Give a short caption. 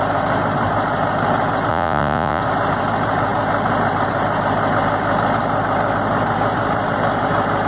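Caterpillar 3208 V8 diesel engine of an Ag-Chem TerraGator 1803 dump truck idling steadily.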